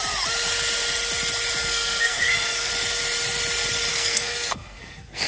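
Electric drill boring a hole in wood, running at full speed. The motor's whine steps up in pitch within the first half second, holds steady, and cuts off suddenly near the end.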